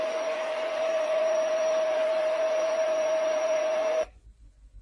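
A small electric appliance motor whirring steadily with a constant mid-pitched whine, cutting off suddenly about four seconds in.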